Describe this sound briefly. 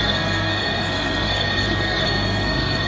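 Steady drone of a helicopter's engine and rotor, with several steady humming tones.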